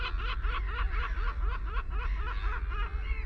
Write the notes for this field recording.
Belpers Lagoon soundscape ... RSPB Havergate Island ... fixed parabolic to minidisk ... birds calls from ... herring gull ... black-headed gull ... canada goose ... ringed plover ... avocet ... redshank ... oystercatcher ... shelduck ... background noise from shipping and planes ...